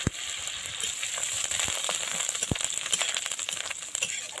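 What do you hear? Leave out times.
Chopped neem leaves sizzling in hot mustard oil in a steel karai. The sizzle starts as the leaves go in, with a metal spatula scraping and clicking against the pan as they are stirred.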